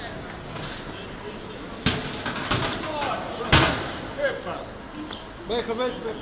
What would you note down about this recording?
Binaural Recording. General atmosphere in The Hagues beautiful Passage. Recorded as part of "The Hague Sound City" for State-X/Newforms 2010.